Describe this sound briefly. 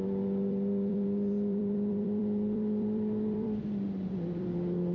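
Tuned Mk7 VW Golf GTI's turbocharged 2.0-litre four-cylinder, running about 400 hp on a bigger turbo, pulling hard through the gears, heard from inside the cabin.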